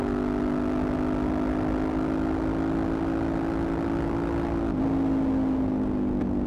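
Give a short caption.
Suzuki SV650S's 90-degree V-twin engine under way, its pitch rising gradually as the bike gathers speed.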